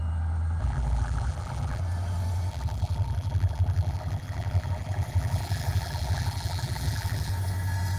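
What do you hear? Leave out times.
NYSW diesel-electric locomotive hauling a freight train of covered hoppers, its engine humming steadily low and growing louder as it approaches and comes alongside.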